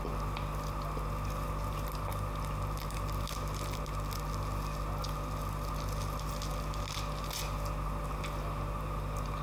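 Hands tearing apart a slab of oven-roasted beef with a charred crust: scattered soft squishes and crackles of the crust and meat fibres, with a few sharper ones in the second half, over a steady background hum.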